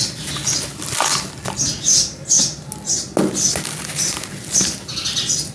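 Wet, dusty charcoal squeezed and crumbled by hand in foamy water: a run of gritty crumbling and squishing sounds, about two a second. Two sharper knocks stand out, one about a second in and the loudest about three seconds in.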